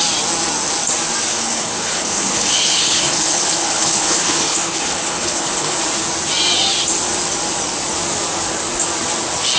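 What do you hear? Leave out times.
Many bees buzzing in a blossoming tree, a steady massed hum.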